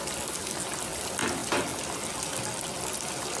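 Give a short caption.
Battered fish pieces deep-frying in a pan of hot oil: a steady sizzle and crackle of bubbling oil.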